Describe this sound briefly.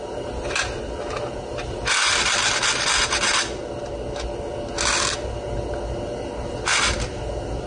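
Loose primers rattling and sliding in the clear-lidded plastic tray of a hand priming tool as it is shaken and tilted, heaping them toward the tool's feed. A small click.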